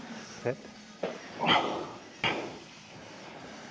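A man breathing out hard and grunting with effort while pulling a heavy rep on a plate-loaded row machine, with a couple of sharp knocks from the machine.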